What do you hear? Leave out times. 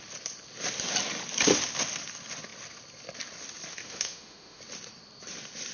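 Footsteps in rubber boots through dry leaf litter and undergrowth.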